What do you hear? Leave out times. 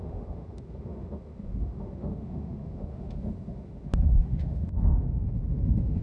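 Thunder rumbling through a lightning storm.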